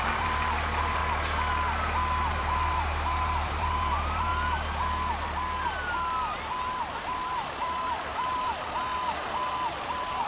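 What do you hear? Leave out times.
Fire engines rolling slowly past.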